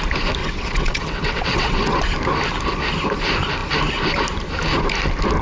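Choppy sea water lapping and splashing close by, with wind noise on the microphone.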